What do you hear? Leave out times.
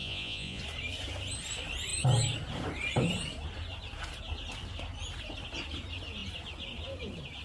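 Broiler chicks in a brooder peeping as a flock.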